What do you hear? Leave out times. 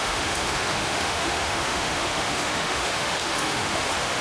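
Steady rain falling: a dense, even hiss that holds at one level, with scattered sharp taps now and then.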